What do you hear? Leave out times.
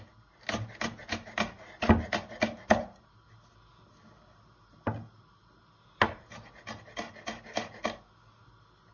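Chef's knife slicing and chopping a pale pepper on a wooden cutting board: the blade knocks on the board in irregular runs of strokes with short pauses.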